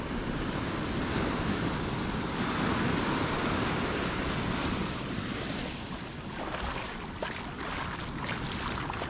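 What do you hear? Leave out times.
Atlantic surf breaking and washing up the sand in slow surges that rise and ease.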